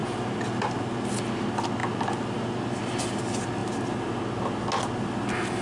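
Magic: The Gathering cards being sorted by hand: a few light clicks and soft card rustles, the sharpest about a second in and near the end, over a steady machine hum.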